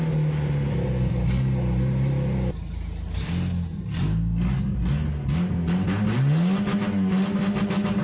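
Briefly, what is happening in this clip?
Skoda Felicia 1.3 MPI four-cylinder petrol engine being revved over and over, its pitch rising and falling with each rev.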